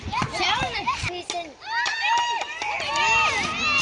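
Children's voices shouting and chattering, high-pitched, with a few sharp clicks in between.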